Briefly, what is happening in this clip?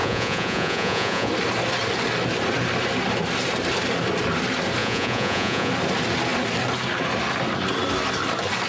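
Grupo SPR RS 140-160 twin-shaft shear shredder running under load: a steady mechanical rumble with many small clanks as whole tyres sit on its counter-rotating cutter discs and are worked into them.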